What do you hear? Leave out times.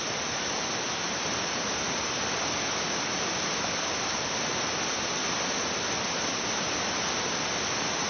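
Rocky creek rushing over small cascades and waterfalls: a steady, unbroken rush of water.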